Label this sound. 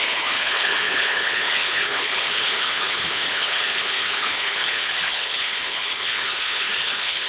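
cutting torch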